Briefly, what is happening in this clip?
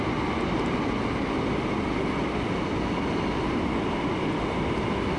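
Seoul Subway Line 8 train running at speed, heard from inside the passenger car: a steady rumble of wheels and running gear, with faint steady high tones above it.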